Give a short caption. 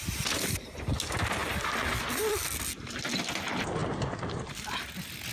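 Mountain-bike tyres rolling and skidding through loose, dusty dirt and sand, with knocks and thumps from the bikes on rough ground. The sound changes abruptly several times as short clips follow one another.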